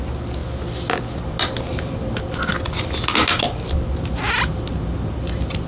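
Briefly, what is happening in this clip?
An iPhone being pressed into a hard plastic Casetify phone case: scattered clicks and taps.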